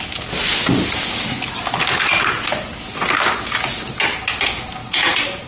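Irregular metallic clicks and clinks of hand tools working on an engine's fuel rail bolts, with a socket being fitted to the bolts.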